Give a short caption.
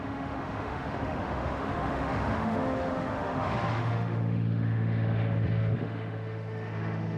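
Propeller airplane passing overhead.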